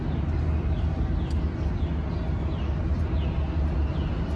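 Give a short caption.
Steady low rumble of background noise.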